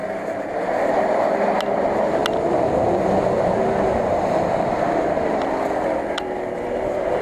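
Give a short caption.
Nissan Patrol's engine revving hard as the 4x4 ploughs through mud and standing water on tractor tyres, the pitch rising and falling with the throttle.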